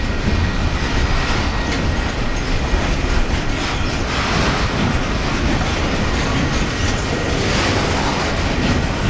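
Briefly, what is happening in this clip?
Freight train's container and tank wagons rolling past close by, with a steady rumble and the clickety-clack of wheels over rail joints. A thin high whine sounds above the rumble.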